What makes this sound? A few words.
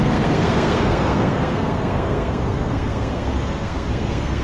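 surf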